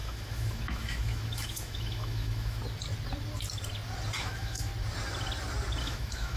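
Someone eating soupy wild mushroom curry with a metal spoon from a ceramic bowl: a few short clinks and clicks of spoon on bowl and wet mouth sounds of eating, over a steady low hum.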